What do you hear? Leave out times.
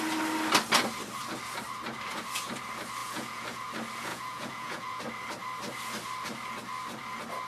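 HP Envy 5034 inkjet printer starting a print job.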